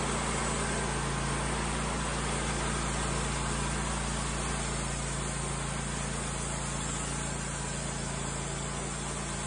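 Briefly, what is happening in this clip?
Bandsaw sawmill's engine running steadily at idle, with a few sharp metal clanks.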